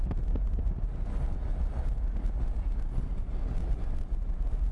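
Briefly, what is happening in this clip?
Wind buffeting the microphone of a moving car, over a deep rumble of road and engine noise.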